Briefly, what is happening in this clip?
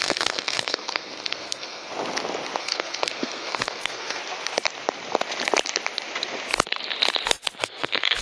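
Heavy thunderstorm rain pouring down steadily.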